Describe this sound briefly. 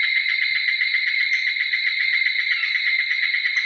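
Loud, steady, shrill insect chorus, a dense drone that changes texture a few times as individual insects join and drop out.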